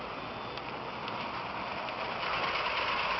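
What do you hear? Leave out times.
Road traffic in heavy rain.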